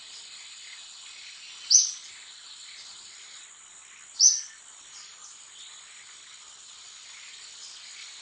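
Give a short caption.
Steady high insect drone.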